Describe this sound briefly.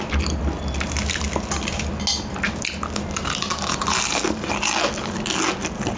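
Close-up eating sounds: crunching bites and chewing of crispy fried chicken, with irregular sharp crackles of the breading and wet mouth sounds.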